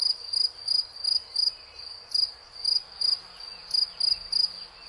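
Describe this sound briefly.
A cricket chirping steadily.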